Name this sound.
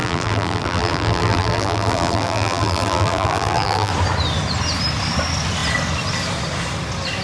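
rumble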